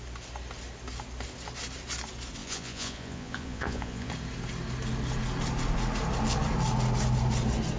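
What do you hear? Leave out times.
Paintbrush scrubbing paint back and forth over a ridged bamboo mat, the bristles rubbing across the slats, with three sharp clicks along the way.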